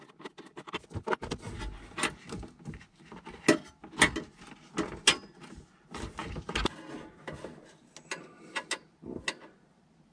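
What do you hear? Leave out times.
Steel 5/32 Allen wrench working the terminal lug screws of an RV power converter: irregular metallic clicks and taps as the key turns and shifts in the lugs.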